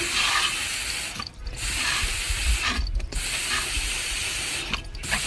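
A hard jet of water sprays out from under the rear of a Jeep with a loud, rushing hiss over a low rumble. It comes in long spurts, with short breaks about every one and a half seconds.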